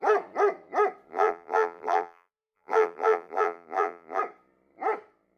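A dog barking in a quick series: six barks at about three a second, a short pause, five more, then two spaced barks near the end.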